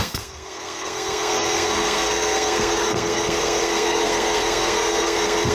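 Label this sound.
air compressor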